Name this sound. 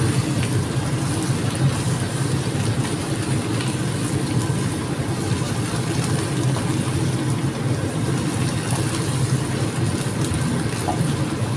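stir-fry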